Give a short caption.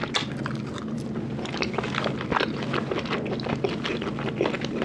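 Close-miked chewing and crunching of pork belly, with many small crisp clicks.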